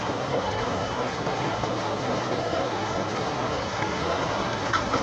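Steady mechanical drone with an even rushing noise underneath, like an engine running. A few short clicks come about five seconds in.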